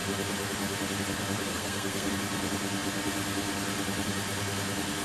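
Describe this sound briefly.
Ultrasonic tank with its degassing and microbubble water-circulation system running, giving a steady hum.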